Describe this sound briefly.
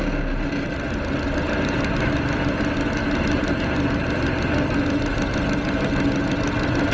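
Garden tractor engine running loud and steady, heard close up from its hood.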